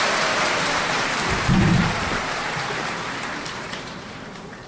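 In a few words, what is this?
applause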